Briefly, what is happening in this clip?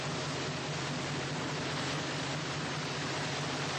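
Steady rush of sea water along a moving ship's hull with wind buffeting the microphone.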